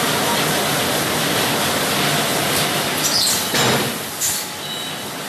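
Steady, loud hiss of a forge shop around a running Hasenclever friction screw press, with two brief louder hissing surges a little past three seconds and at about four seconds.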